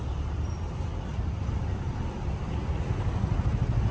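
Road traffic: a steady low engine rumble from passing motor vehicles, growing a little louder toward the end.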